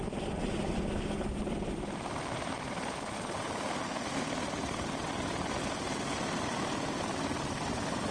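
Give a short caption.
Helicopter hovering close by with a load on a long line, its rotor and turbine running with a steady, loud drone.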